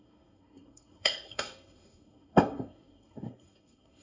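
Glass bottles handled on a kitchen worktop: two light ringing clinks about a second in, then a louder knock as a bottle is set down, and a faint tap near the end.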